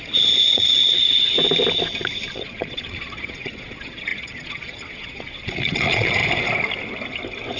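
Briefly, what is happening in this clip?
Scuba diver breathing underwater through a regulator.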